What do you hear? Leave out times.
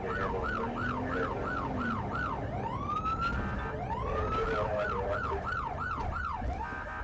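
Police car siren cycling through its tones.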